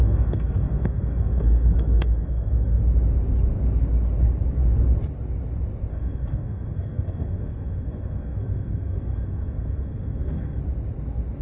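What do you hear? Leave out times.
Steady low rumble of an Amtrak passenger train running, heard from inside the coach, with a few faint clicks.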